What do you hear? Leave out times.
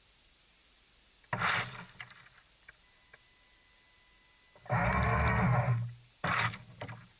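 Carp bait boat on the water.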